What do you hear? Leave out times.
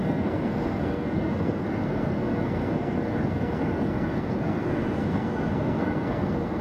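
Steady cabin noise inside a jet airliner on approach to land: the engines' hum and rushing airflow, with a few faint steady tones over it.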